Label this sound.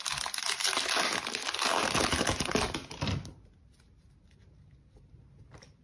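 booster pack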